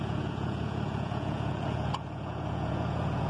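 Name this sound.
car engine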